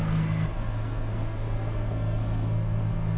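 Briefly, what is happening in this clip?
Tractor engine and PTO-driven New Holland H7450 disc mower-conditioner running steadily under load while mowing triticale, a steady low hum heard inside the tractor cab.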